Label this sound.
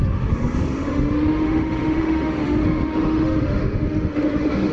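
excavator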